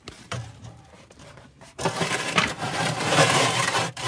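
A pumpkin being pushed into the oven of a brick stove: a few light knocks, then from about two seconds in a loud rough scraping and rubbing that lasts about two and a half seconds.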